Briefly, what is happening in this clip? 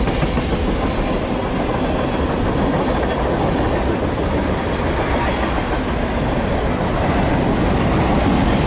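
Freight train cars rolling past close by: a steady, loud rumble and clatter of steel wheels on the rails.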